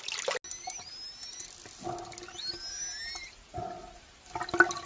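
Underwater sound of a killer whale calling: thin high whistles gliding up and down for a couple of seconds, then several short, lower calls.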